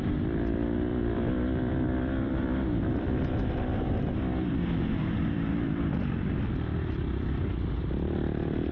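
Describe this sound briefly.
Motocross bike engine heard from onboard, loud throughout, its revs climbing and dropping over and over as the rider accelerates, shifts and backs off.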